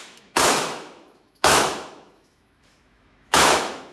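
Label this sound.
rifle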